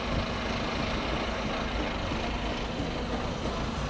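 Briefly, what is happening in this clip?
Road traffic on a busy city bridge.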